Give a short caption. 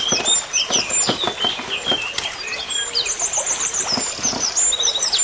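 Small birds chirping and twittering in quick high trills, in bunches that come and go. Under them are short wet clicks and squelches of a gloved hand mixing thick pakora batter, and snips of multi-blade herb scissors cutting green chillies.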